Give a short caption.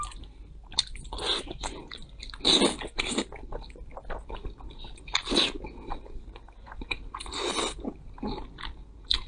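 A person chewing and biting food close to the microphone, with many short mouth clicks and a few louder crunching bites.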